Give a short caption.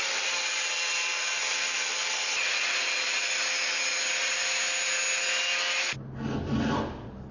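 Angle grinder with a cut-off disc cutting through a rusty metal strip, a steady whining grind.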